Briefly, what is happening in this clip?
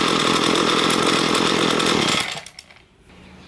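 Small two-stroke engine of a Ryobi ES30 string trimmer running, freshly set to 2.5 turns out on both carburetor mixture screws.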